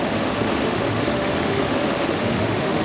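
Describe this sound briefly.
Automatic tunnel car wash running: tall spinning cloth brushes slap and scrub over a minivan while water sprays hiss steadily, over a steady machine hum.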